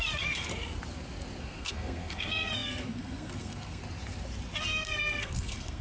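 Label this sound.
cat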